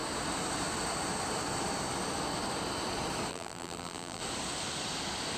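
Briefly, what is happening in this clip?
Steady jet-turbine noise, a broad continuous rush with a faint high whine running through it.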